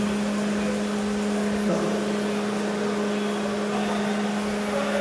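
Steady machine hum holding one unchanging low tone, with a fainter higher tone above it.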